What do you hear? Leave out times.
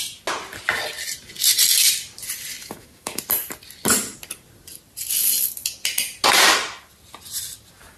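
Hands breaking up a painted craft cut-out over a glass dish: irregular crackling, rustling and tearing, with sharp clicks and taps.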